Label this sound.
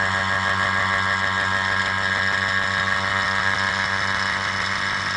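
vacuum pump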